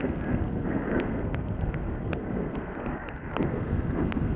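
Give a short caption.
Wind rushing past a helmet camera and the rattle of a downhill mountain bike descending a rough dirt trail, with several sharp clicks and knocks as it hits stones and bumps.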